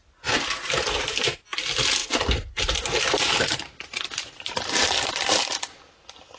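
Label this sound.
plastic bag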